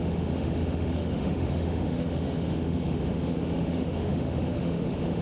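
Ikarus C42 microlight's engine and propeller droning steadily in cruise, heard muffled through the headset intercom with a constant hiss.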